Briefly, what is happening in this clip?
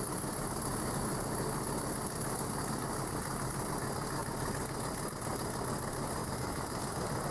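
English Electric Class 40 diesel locomotive D345 hauling the train, its 16-cylinder diesel engine working with a high turbocharger whistle that slowly rises in pitch, mixed with wheel and rail noise as heard from an open carriage window.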